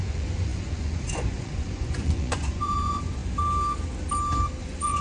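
Forklift's reverse warning beeper: one steady beep repeating about every three-quarters of a second, starting about halfway through, over a low engine hum. There are two sharp knocks shortly before the beeping starts.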